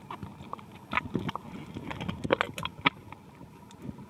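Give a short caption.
Underwater pool sound picked up by the camera: irregular clicks and knocks.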